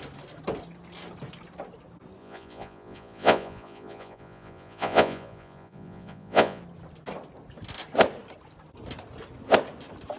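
Sharp hollow knocks on a wooden dock: five loud ones about a second and a half apart, with smaller taps in between.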